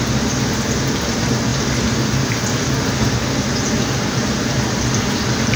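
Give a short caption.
Hot oil sizzling and bubbling steadily around breadcrumb-coated chicken cubes on skewers deep-frying in a pan, with a few faint crackles and a steady low hum underneath.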